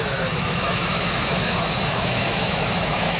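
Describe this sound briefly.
Military jet engines: a jet passes, its roar dropping in pitch as it goes by. After an abrupt cut comes a steady high-pitched jet whine.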